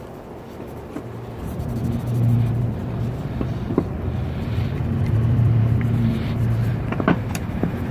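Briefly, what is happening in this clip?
Terry cloth rubbing over the rusty steel of a vise grip, with a few sharp knocks of the tool handled against a bench.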